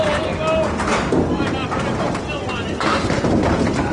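Candlepin bowling ball rolling down a wooden lane, then striking the candlepins with a clatter about three seconds in, over the murmur of a crowd of spectators.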